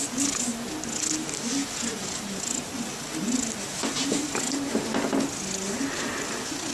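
A Maine Coon cat purring softly and continuously while being stroked, with a few short clicks and rustles about three and a half to four and a half seconds in as it is scratched.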